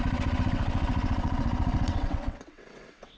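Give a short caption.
Minsk X250 motorcycle's single-cylinder engine running on the move, its pitch rising and falling with the throttle in two stretches.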